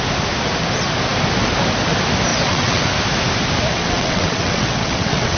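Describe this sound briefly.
Pacific surf breaking and washing over black lava rocks.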